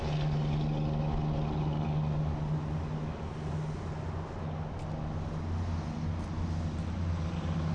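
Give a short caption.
STL-10 outdoor warning siren winding down after its short alert.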